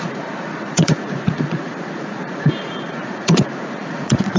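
Scattered key presses on a computer keyboard, some in quick pairs, as a number is typed into a field. They come as sharp separate clicks over a faint steady hiss.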